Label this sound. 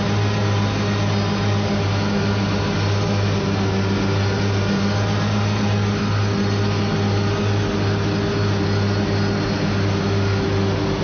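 machine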